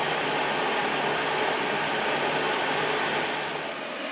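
Jet engines of a Boeing 777 freighter at taxi power as it rolls onto the runway: a steady rushing hiss with a faint whine. About three and a half seconds in, the low rumble drops away and the sound gets slightly quieter.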